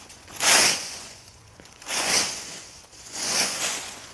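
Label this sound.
footsteps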